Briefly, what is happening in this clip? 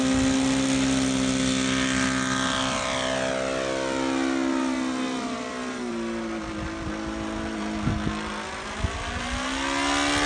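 Saito FG-21 single-cylinder four-stroke gasoline engine of an RC Christen Eagle biplane, swinging a 15x8 propeller. It is throttled up for takeoff.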